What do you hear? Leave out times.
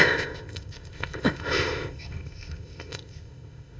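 Soft rustling and light taps of corrugated cardboard and paper pieces being handled and laid onto a book cover.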